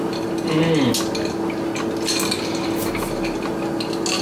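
Cutlery clinking and scraping against plates while eating, in a few short scattered clusters.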